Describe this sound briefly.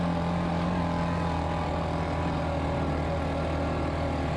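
ATV engine running steadily while riding on a dirt trail.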